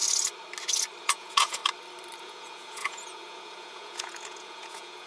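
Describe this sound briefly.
Clicks, taps and scrapes of steel tweezers handling small sterling silver clasp parts on a jeweller's bench.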